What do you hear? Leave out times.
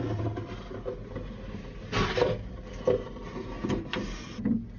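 Irregular knocks, clicks and scrapes of a long marking rod being worked inside a hollow boat crossbeam, with a low steady hum underneath.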